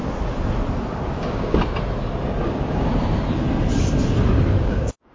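Toyota Hiace camper van's sliding side door being unlatched with a click and slid open, over steady low rumbling noise. Near the end the sound cuts out abruptly, then slowly comes back.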